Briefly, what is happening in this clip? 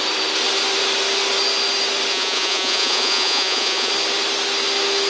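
Table saw starting up.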